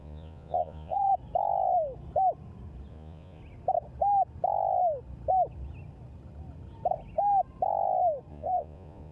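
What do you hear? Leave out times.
Spotted dove cooing.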